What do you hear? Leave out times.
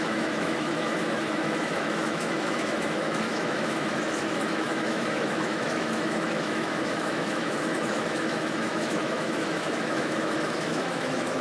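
Kitchen mixer tap running steadily into the sink.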